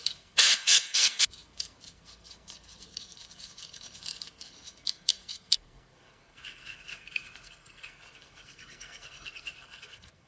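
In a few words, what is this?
brush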